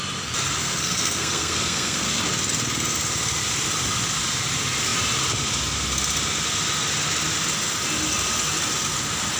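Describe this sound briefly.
Busy city street traffic heard from a moving vehicle: a steady rumble of engines and road noise.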